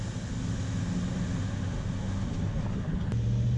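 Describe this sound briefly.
2017 Chevrolet Silverado's 5.3 L V8 exhaust.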